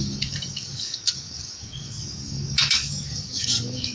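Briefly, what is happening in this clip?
Metal hand tools clinking and tapping on engine parts as fittings around the diesel injectors are worked on by hand, with the engine not running. Scattered light clinks.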